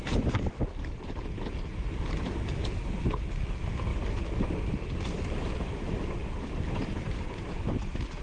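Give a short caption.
Mountain bike rolling over a rough trail, heard through an action camera's microphone.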